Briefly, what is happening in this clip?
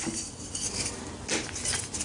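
Soft dyed gym chalk blocks crushed and crumbled in bare hands: dry, crunchy crumbling and grinding through loose powder, with several sharp snaps as blocks break apart.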